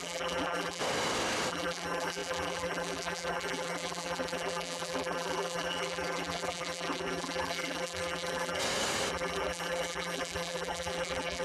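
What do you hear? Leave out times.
Container wagons of a long freight train rolling past on steel rails: a loud, steady noise of wheels on track with a faint steady tone running through it.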